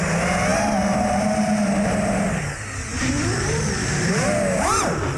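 FPV racing quadcopter's brushless motors and propellers whining over rushing wind. The pitch holds fairly steady at first, dips for a moment about halfway, then swoops up and down with the throttle, with a sharp rise and fall near the end.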